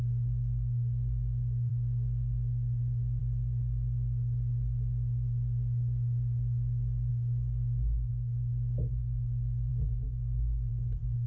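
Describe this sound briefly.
A loud, steady low machine hum that does not change, like a motor or pump running.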